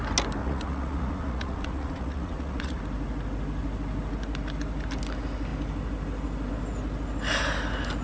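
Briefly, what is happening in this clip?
Steady low buzzing hum with scattered faint clicks.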